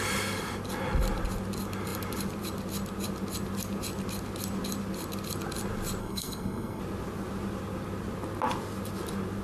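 Small metal parts of a Badger Krome airbrush being handled and unscrewed: light scraping of the back handle and internal parts, with a few sharp metallic clicks, the loudest near the end.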